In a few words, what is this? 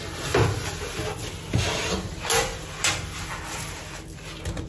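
knocks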